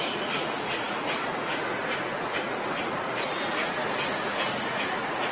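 A bird repeating a short, high chirp about two or three times a second, evenly spaced, over steady background noise.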